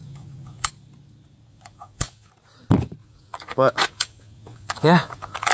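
Sharp clicks of a Mossberg Blaze-47 .22 rifle being handled, its magazine release worked: a few separate clicks spaced about a second apart, the loudest about two and a half seconds in.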